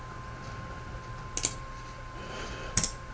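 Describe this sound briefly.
Scattered clicks of a computer mouse and keyboard, about nine in all.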